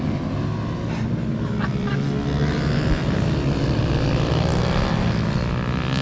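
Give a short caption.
Several small motorcycle engines running and revving together as a group rides round the track, their pitch rising and falling as the bikes pass and shift.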